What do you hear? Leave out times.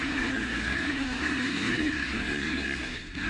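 A new KTM EXC enduro motorcycle being ridden off-road while it is run in. The engine revs rise and fall again and again through a long loud stretch, with a few knocks and clatter from the bike over rough ground.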